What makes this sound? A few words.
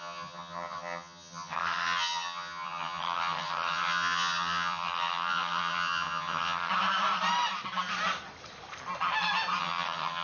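goose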